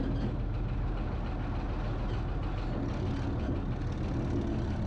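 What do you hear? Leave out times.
1949 International TD24 crawler dozer's naturally aspirated 1091-cubic-inch UD1091 diesel engine running steadily.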